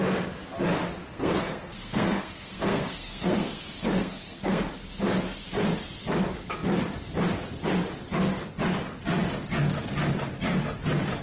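BR Standard Class 2 2-6-0 steam locomotive 78022 working hard, its exhaust beating in regular chuffs about two a second that quicken slightly as it gathers speed, with a steam hiss joining from about one and a half seconds in.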